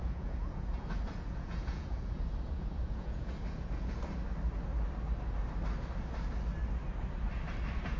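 Loaded BNSF covered hopper cars of a freight train rolling past: a steady low rumble of steel wheels on rail, with scattered sharp clacks as wheels cross rail joints.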